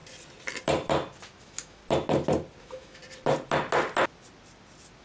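Sharp knocks in quick groups of two or three as a silver-leafed painting panel is struck to shake off the sulfur powder that has been tarnishing the leaf. The knocking stops a little over three and a half seconds in.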